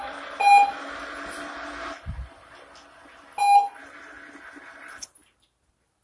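Remote-controlled dog treat dispenser beeping three short times, twice close together and once about three seconds later. After the first two beeps its motor whirs for about two seconds, and after the last beep it whirs again more briefly, dispensing treats.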